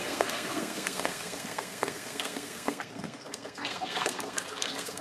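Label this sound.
pouring water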